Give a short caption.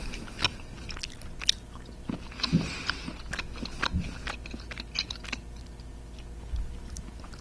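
A person chewing a chocolate bar close to a microphone: soft, irregular mouth clicks and small crunches.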